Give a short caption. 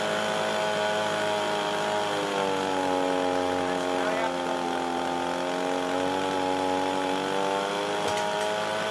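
Echo PB-265LN handheld leaf blower's small two-stroke engine running at high speed under throttle while its carburetor mixture is adjusted.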